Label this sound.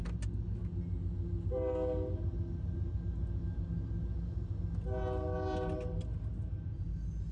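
train horn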